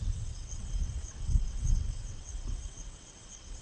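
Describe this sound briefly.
Night insects chirping in fast, evenly pulsed high trills, several overlapping.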